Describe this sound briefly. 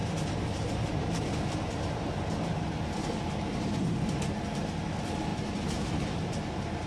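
Interior running noise on the upper deck of a double-decker bus under way: a steady engine and drivetrain hum with light rattles from the cabin fittings.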